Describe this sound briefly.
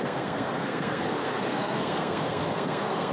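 Ocean surf on a sandy beach: small waves breaking and washing up over wet sand in a steady rush.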